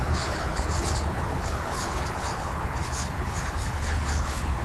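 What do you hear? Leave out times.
Marker pen scratching and squeaking on flip-chart paper in short, irregular strokes as words are written, over a low steady room hum.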